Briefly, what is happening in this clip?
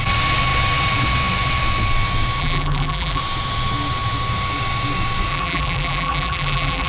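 Voxelab Aquila 3D printer running while printing: a loud, steady whir with a constant high whine.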